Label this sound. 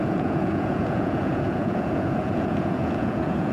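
boat engine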